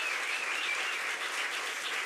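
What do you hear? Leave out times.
Audience applauding steadily with dense, sustained clapping.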